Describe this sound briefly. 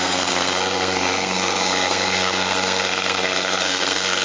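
Valmet diesel tractor engine running flat out under heavy load as it drags a weight-transfer pulling sled.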